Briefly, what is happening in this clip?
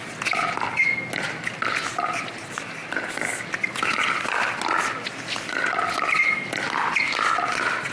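Pickleball rally: paddles repeatedly popping a plastic ball in a long exchange of soft dinks at the net, with voices in the background.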